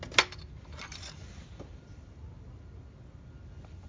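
A single sharp click about half a second in as the yellow oil dipstick on a John Deere LA120 lawn tractor's engine is handled in its tube, followed by faint scraping.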